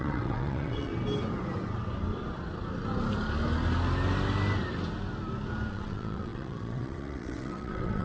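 Motorcycle engine running under way. Its pitch rises as it speeds up from about two and a half to four and a half seconds in, then it eases off.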